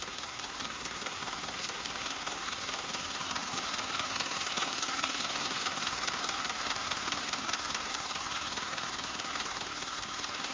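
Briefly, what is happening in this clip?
Isuzu Elf truck's diesel engine idling steadily with the cab tilted open.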